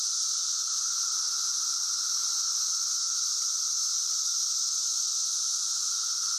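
A dense chorus of Brood XIII seventeen-year periodical cicadas singing from the trees: a loud, steady, shrill drone with a lower hum beneath it, unbroken throughout.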